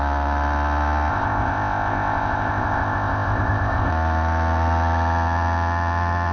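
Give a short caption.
Motorized bicycle's two-stroke engine running while riding.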